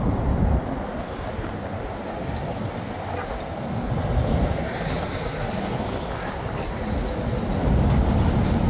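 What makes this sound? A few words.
road traffic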